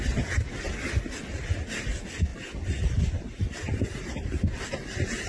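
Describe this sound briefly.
Irregular low thumps and rumble on a phone microphone, over a faint hiss.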